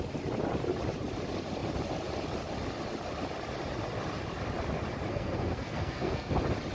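Surf breaking on the beach, a steady rush, mixed with wind buffeting the microphone.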